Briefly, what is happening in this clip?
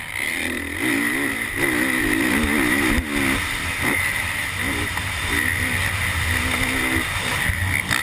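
Honda CRF450R's single-cylinder four-stroke engine revving hard and easing off again and again while ridden flat out over a motocross track, heard onboard. The throttle is shut off briefly several times, around the jumps and corners.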